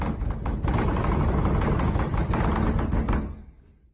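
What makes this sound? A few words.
banging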